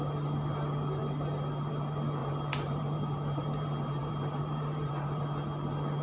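Commercial kitchen exhaust hood fan running: a steady low hum with rushing air noise, and one sharp click about two and a half seconds in.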